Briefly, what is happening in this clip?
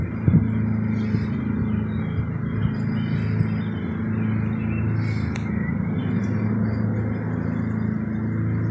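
A machine hums steadily and low the whole time.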